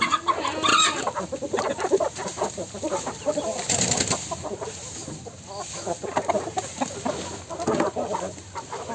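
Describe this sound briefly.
A flock of chickens, hens and roosters, clucking on and off, with a few louder calls.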